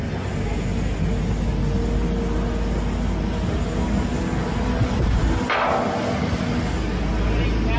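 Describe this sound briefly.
Diesel telehandler engine running steadily with a low hum, over an even hiss of rain.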